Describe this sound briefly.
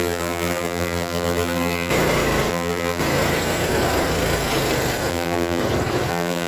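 ATV engine running steadily at low speed as the quad creeps down a steep, twisting dirt trail.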